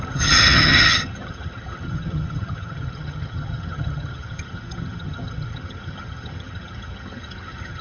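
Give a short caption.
Scuba diver breathing through a regulator underwater.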